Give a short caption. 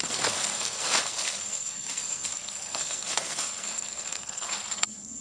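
A cricket trilling steadily at a high pitch, over dense crackly rustling and scraping from close handling of the ground.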